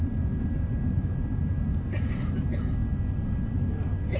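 Steady low rumble of airliner cabin noise at a window seat of an Airbus A380 in descent, from its four Rolls-Royce Trent 900 engines and the airflow, with a faint steady whine. Brief hissy noises sound about two seconds in and again near the end.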